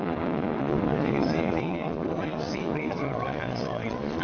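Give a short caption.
BAE Hawk T1 jet trainers flying past in formation.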